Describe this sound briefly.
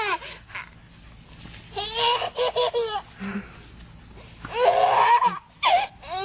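Someone laughing in five bursts of rapid, high-pitched pulses.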